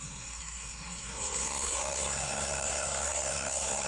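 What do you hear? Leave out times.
Mast Archer pen-style rotary tattoo machine running with a ballpoint pen cartridge while drawing a line on paper: a steady motor buzz with many overtones.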